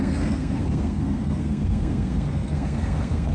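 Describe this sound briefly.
Steady low rumble of wind blowing on the microphone at the seashore.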